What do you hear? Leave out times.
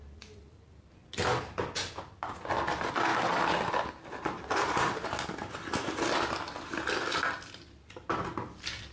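Small cardboard mystery boxes being torn open, with wrapped candies and small plastic toys handled: bursts of crinkling, tearing and light plastic clicks, separated by short quiet gaps.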